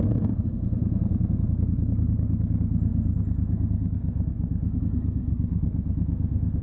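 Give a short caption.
Triumph Scrambler 1200 XC's 1200 cc parallel-twin engine running at low road speed, recorded raw from the bike.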